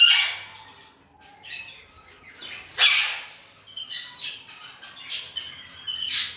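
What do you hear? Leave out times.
Lovebirds squawking: a few short, harsh calls.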